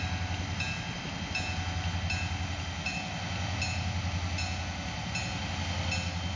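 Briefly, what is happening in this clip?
Wheeling & Lake Erie diesel locomotive's engine running under load as it pulls slowly away, its drone swelling and easing.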